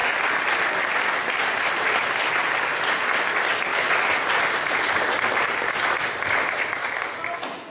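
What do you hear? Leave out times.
Audience applauding.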